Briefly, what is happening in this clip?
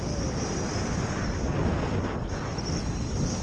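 Wind rushing over the microphone during a fast downhill run on snow, with the hiss and scrape of sliding over the snow surface. The noise rises and falls with the turns.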